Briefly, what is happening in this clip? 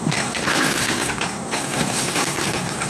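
Plastic poly mailer envelope crinkling and rustling in irregular bursts as it is handled and an item is pulled out of it.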